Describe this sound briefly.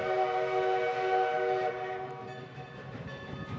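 Everett Railroad steam locomotive No. 11's whistle blowing three long blasts, several notes sounding together as a chord, the last blast the loudest. A low rumble from the approaching train runs beneath.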